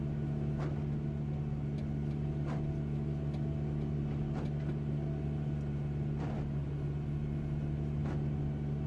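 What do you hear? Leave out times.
John Deere 244K compact wheel loader's diesel engine running steadily under load while pushing snow with its plow, heard from inside the cab.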